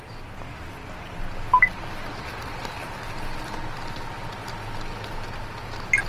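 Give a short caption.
Outdoor city ambience.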